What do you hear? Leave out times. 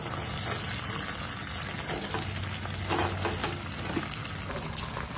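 Pork belly and shrimp sizzling in hot oil in a skillet.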